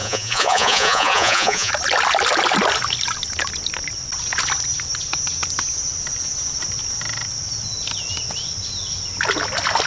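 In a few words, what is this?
water splash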